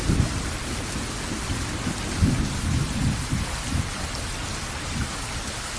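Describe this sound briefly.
Steady rain hissing, with rolling thunder.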